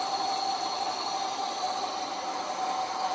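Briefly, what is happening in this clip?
Metal lathe running under cut, a steady machine hum with a constant whine.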